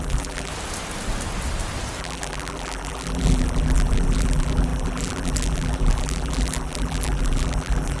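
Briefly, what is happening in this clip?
Steady rain with thunder rumbling low beneath it.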